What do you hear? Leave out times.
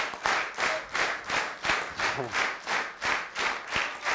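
Audience applauding.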